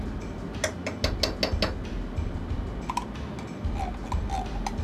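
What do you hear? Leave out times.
A utensil clicks and taps against a tin can and a metal saucepan while tomato paste is scooped out, in quick runs of several sharp knocks with gaps between.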